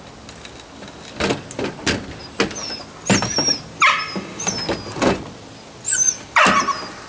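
Irregular knocks and clatters from parts of a pop-up camper being worked, with a dog giving a few short high whines and barks in between.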